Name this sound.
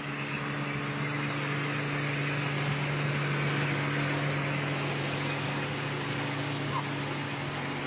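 truck engine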